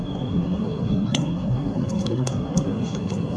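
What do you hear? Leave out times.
A man chewing a mouthful of penne pasta in bolognese sauce, with faint, scattered wet mouth clicks over a steady low hum.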